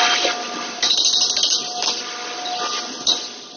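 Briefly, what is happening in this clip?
Sharp clicks and knocks of steel square tubing being handled.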